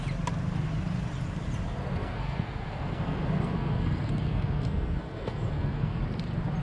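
Road traffic running steadily, a continuous low rumble, with a few light clicks early on and short hissing bursts near the end.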